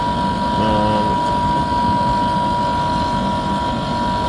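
Outdoor air-conditioner condensing unit running: a steady rumble from the compressor and fan with a steady high whine over it.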